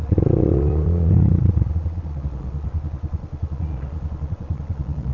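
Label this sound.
motorcycle engine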